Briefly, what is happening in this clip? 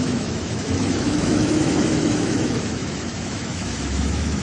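Street traffic.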